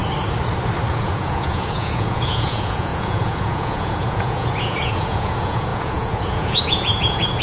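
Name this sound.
insects and birds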